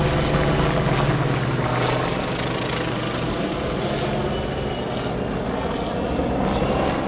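An aerobatic propeller airplane and a helicopter flying close together: a steady drone of the piston engine and propeller mixed with the helicopter's rotor and turbine noise. It fades out at the very end.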